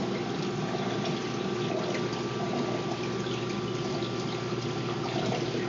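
Steady trickle and splash of water circulating in a saltwater reef aquarium, with a low steady hum underneath.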